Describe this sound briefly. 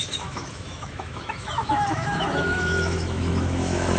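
Chickens and roosters clucking and calling while they peck at grain, with many short sharp ticks of beaks pecking the ground.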